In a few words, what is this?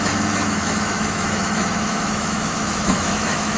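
dump truck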